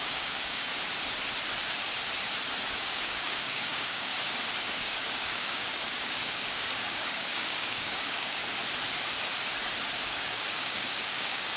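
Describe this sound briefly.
Waterfall pouring into a rock pool: a steady, loud hiss of falling water that holds unchanged throughout.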